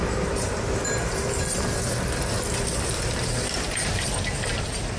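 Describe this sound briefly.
City street ambience: a low steady rumble of traffic.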